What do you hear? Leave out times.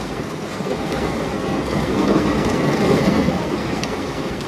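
Steady rain pattering on a window pane, with faint ticks of single drops.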